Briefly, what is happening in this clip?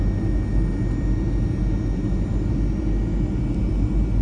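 Steady cabin noise of a Boeing 737 jet on descent.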